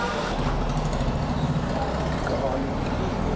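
Steady low background hum with faint voices in the distance. No clear single sound source stands out.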